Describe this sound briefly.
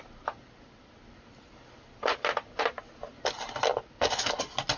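Beads and beading tools being handled on a work surface: scattered light clicks and clinks, some single and some in quick little clusters.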